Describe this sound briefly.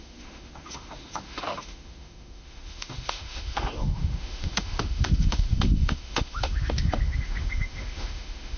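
Rustling and handling of a plastic sheet and a backpack as gear is packed up.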